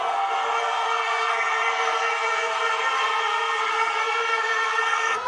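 A man's voice, amplified through a microphone and PA, holds one long steady note after a short upward slide into it. The note cuts off suddenly just before the end.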